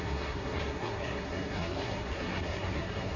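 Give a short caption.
Narrow-gauge steam train, hauled by a Decauville 0-4-0 locomotive, running on the line.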